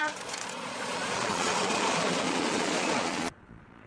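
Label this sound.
train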